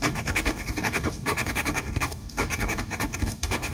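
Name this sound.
lottery ticket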